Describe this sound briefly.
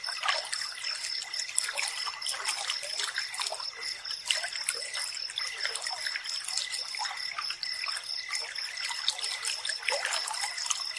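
River water trickling and babbling over stones in a steady, unbroken flow. A constant high-pitched trill runs over it, with a fainter lower steady tone beneath.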